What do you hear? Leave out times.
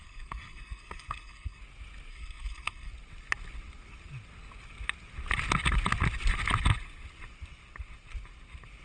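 Mountain bike riding fast down a dry dirt trail.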